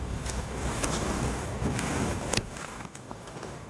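Rustling and handling noise with steps on dry orchard grass, and one sharp click of hand pruning shears about two and a half seconds in.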